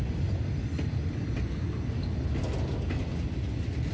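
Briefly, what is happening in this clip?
Bogie covered freight wagons rolling past on the rails: a steady deep rumble from the wheels on the track, with occasional sharp clanks and clicks.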